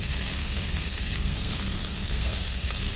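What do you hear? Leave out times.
Red mullet fillets searing in oil in a hot pan: a steady frying sizzle over a low steady hum.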